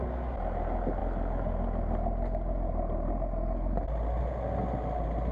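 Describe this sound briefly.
Off-road vehicle engines running under load in snow and mud, heard through a string of short clips, so the engine note changes abruptly at each cut.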